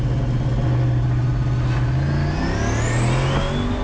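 Turbocharged LSA V8 of a 1987 Chevrolet Caprice Landau, heard from inside the cabin while driving, running with a steady low hum. About two seconds in, a high turbo whine rises sharply as the 80mm turbo spools, then holds.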